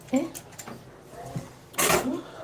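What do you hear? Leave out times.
Pizza cutter wheel rolling through a baked pizza crust in a metal baking tray.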